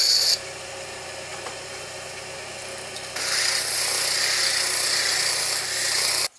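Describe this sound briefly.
Small handheld rotary tool running steadily, its sanding drum rasping against a Manchurian walnut carving, louder where it presses harder.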